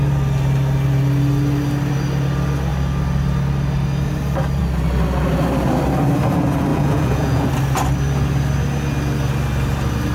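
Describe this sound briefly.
Massey Ferguson GC2300 compact tractor's diesel engine running steadily while it plows slush.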